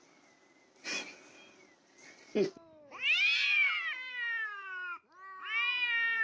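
A sharp knock about two and a half seconds in, then cats caterwauling in a face-off: two long, wavering yowls that rise and fall in pitch, the threat call of cats squaring up to fight.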